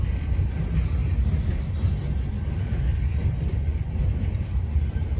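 Freight train's boxcars and tank cars rolling past at close range: a steady low rumble of steel wheels on the rails.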